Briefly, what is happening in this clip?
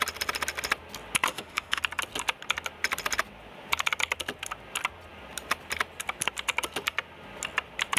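Typing on a Redgear Shadow Blade mechanical keyboard with clicky blue Cherry MX-clone switches: fast runs of sharp key clicks in bursts.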